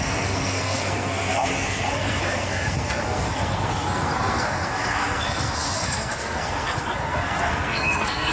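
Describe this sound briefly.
Steady wind noise on the microphone in open air, with faint murmured voices and a few soft handling bumps.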